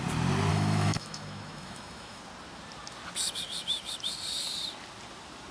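A low hum swells for about a second and ends in a sharp click. A couple of seconds later a small bird gives a quick run of high chirps.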